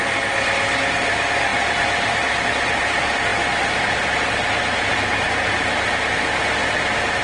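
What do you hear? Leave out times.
Band sawmill running steadily as its band blade saws lengthwise through a teak log.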